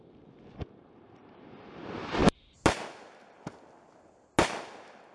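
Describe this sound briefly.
Taurus Model 608 .357 Magnum revolver with a ported barrel firing 158-grain full metal jacket rounds.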